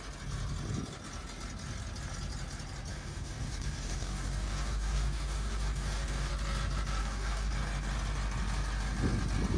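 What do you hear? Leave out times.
1971 Chevrolet C50 dump truck's engine idling steadily, with a few brief louder low rumbles coming and going.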